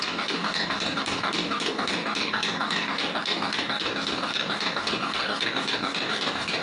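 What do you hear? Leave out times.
A 5 kg power hammer pounding a red-hot iron bar in a fast, continuous run of blows as the bar is drawn out into a chisel, with the machine running underneath.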